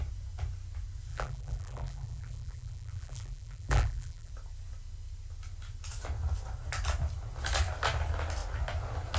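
Kittens batting at a Catit plastic ball-track toy: scattered clicks and knocks of plastic, with one sharp knock about three and a half seconds in. Busier scuffling and rattling follows from a little past halfway, over a steady low hum.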